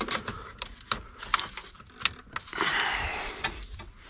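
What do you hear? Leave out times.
Ignition switch wiring harness and its plastic connectors being handled and pushed into place under a truck's dash: scattered light clicks and taps.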